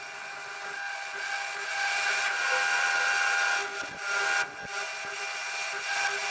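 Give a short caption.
Metal lathe cutting a recess into the face of a metal disc: a steady hiss of the cut with a constant whine from the spinning machine, easing off briefly a few times.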